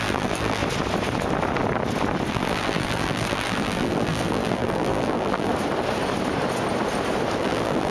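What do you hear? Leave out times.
Strong wind buffeting the microphone, a loud steady rushing with no let-up, over choppy water.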